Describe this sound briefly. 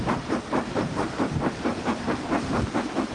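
Steam locomotive working hard under load.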